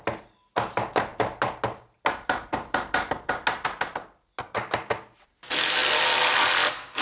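Festool TID 18 cordless impact driver running screws into wooden ceiling framing. Runs of rapid clattering impacts come first, then a steadier, louder run in the last two seconds, broken once.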